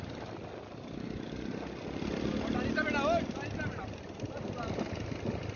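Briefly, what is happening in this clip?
Motorcycle engine running while riding along a rough dirt road, its note easing off and picking up again several times as the throttle is worked.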